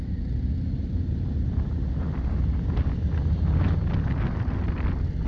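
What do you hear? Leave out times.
Motorcycle engine running with a steady low rumble as the bike pulls away and rides through traffic.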